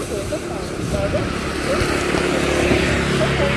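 A motorbike engine running on the road, growing gradually louder as it approaches, with distant voices.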